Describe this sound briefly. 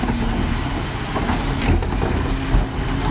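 Crane Carrier garbage truck's diesel engine running.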